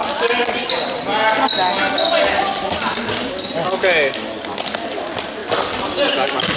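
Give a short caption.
Korfball being played on a sports-hall floor: the ball bouncing and a few sharp ball impacts, with indistinct calls from the players.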